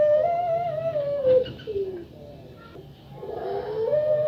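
Female puter pelung, a long-voiced Barbary dove, cooing: one long drawn-out coo held steady that drops in pitch at its end, then after a short pause a second long coo rises and holds.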